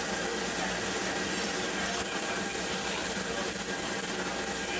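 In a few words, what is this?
slurping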